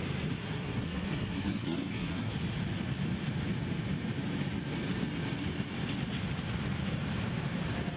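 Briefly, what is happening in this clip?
A rake of passenger carriages rolling steadily past close by: steel wheels rumbling on the rails, with a constant run of clicks from the wheels.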